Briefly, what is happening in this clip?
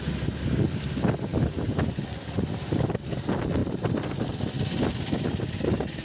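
A sleeper coach bus driving along a road, heard from inside by a side window: continuous engine and road rumble with gusty wind noise and rattles.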